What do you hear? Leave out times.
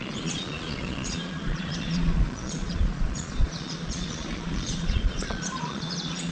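Birds chirping and calling in many quick, short high notes, over a faint steady low hum.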